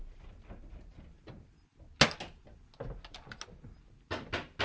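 Paintball fire in a close bunker: a single loud crack about two seconds in, then a run of quicker sharp knocks and clicks building toward the end.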